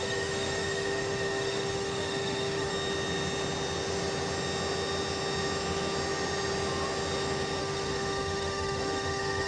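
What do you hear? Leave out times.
KUH-1 Surion helicopter's twin turboshaft engines and rotor running steadily in flight: a constant turbine whine of several steady high tones over a rushing noise.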